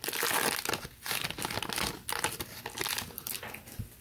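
Foil wrapper of an Upper Deck hockey card pack crinkling and tearing as it is ripped open by hand, in irregular crackly bursts that die away near the end as the cards come out.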